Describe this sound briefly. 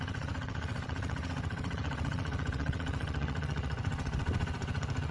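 Kubota RT140 single-cylinder diesel engine on a two-wheel walking tractor, running steadily under load as it pulls a levelling board over tilled soil.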